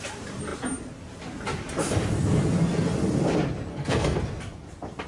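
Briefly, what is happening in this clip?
Commuter electric train standing at a station platform, with platform bustle and scattered clicks.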